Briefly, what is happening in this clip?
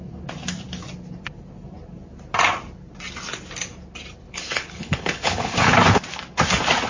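A few light clicks of small objects being handled.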